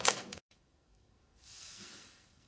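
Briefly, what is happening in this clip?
Hands kneading and pressing clear glitter slime: trapped air bubbles pop in rapid clusters of sharp clicks and crackles.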